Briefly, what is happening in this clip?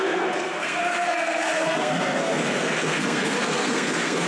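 Several men's voices talking loudly over one another close by in a basketball team huddle, ringing in a large gym hall.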